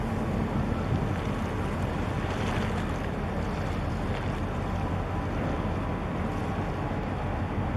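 Boat under way on choppy water: water rushing and splashing against the hull over a steady low rumble, with wind on the microphone. The rush of water swells briefly about two seconds in.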